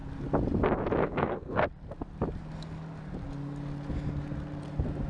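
Wind buffeting the microphone of a camera on a moving BMX bike, in irregular gusts, over a steady low hum that shifts slightly in pitch about halfway through.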